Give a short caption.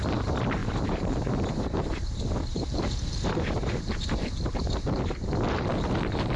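Strong wind buffeting the microphone in steady gusts, over the low running of an off-road buggy's engine as it crawls slowly up a rock ledge.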